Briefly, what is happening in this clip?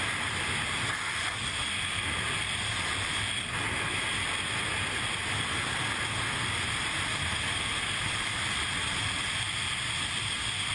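Steady rush of wind over a helmet-mounted camera's microphone during wingsuit freefall, loud and unbroken.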